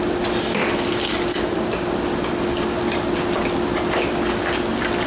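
Close-miked eating sounds: a single sharp bite sound about half a second in, then soft, irregular little wet clicks of a mouthful of chicken sandwich being chewed.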